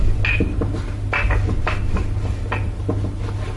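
Wooden rolling pin rolling out dough on a floured countertop: soft rubbing with irregular light knocks and clicks, roughly one or two a second, as the pin and hands work the dough, over a faint steady low hum.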